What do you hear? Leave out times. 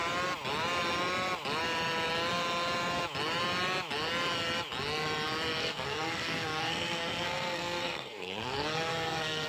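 Stihl MS381 two-stroke chainsaw at full throttle, cutting through a large felled log. The engine note dips under load and picks up again over and over as the chain bites, with a few deeper drops in revs.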